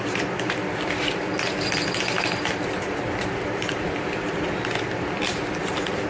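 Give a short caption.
Small clicks and crinkles of a lipstick and its packaging being handled and opened.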